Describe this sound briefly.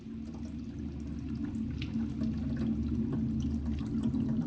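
Ambient soundtrack fading in: water trickling and dripping over a steady low drone.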